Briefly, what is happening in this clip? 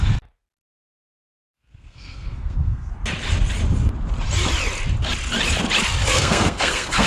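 Arrma Fireteam 1/7 RC truck running hard over dirt: its brushless motor and drivetrain whine over the scrabble of tires on loose dirt.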